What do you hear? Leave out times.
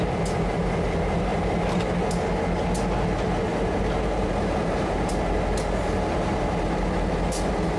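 EMD GP38-2 diesel locomotives, two-stroke V16 engines, running steadily as they pass close by at low speed, with scattered clanks from the train.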